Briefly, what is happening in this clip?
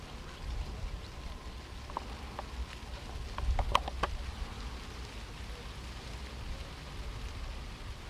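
Outdoor ambience by open water: a steady hiss over an uneven low rumble.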